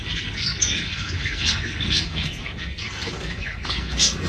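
Small aviary birds chirping, many short high calls overlapping.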